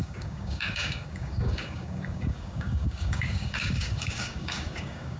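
Baby monkey eating yogurt: scattered small clicks and scrapes of a spoon against a plastic yogurt cup and plate, with soft knocks and handling thumps.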